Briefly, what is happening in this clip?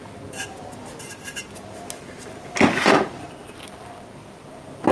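Irregular clicks and metallic clinks of small parts and hand tools as an electric iron is being taken apart by hand.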